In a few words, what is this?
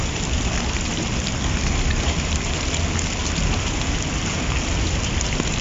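rain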